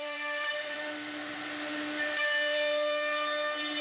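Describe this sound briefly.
High-speed router spindle of a CNC stair router, running with a steady whine and the hiss of its dovetail bit cutting a housing groove in a wooden stair stringer.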